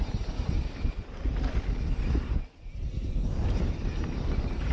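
Mountain bike riding fast down a wet trail: wind buffeting the camera microphone over the rumble of tyres, with scattered knocks and rattles from the bike. The noise drops off briefly nearly three seconds in, then comes straight back.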